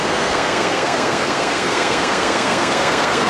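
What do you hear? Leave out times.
Steady rushing of a flooded mountain river in spate.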